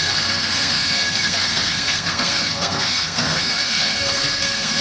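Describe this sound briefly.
Band saw cutting through a stack of corrugated cardboard air-cooler pads: a steady, high-pitched rushing noise.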